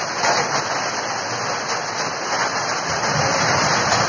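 Steady rain falling, an even constant hiss.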